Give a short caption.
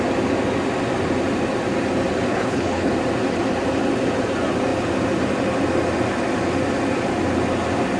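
Loud, steady hum and din of a busy exhibition hall, with no distinct drilling or riveting strokes standing out.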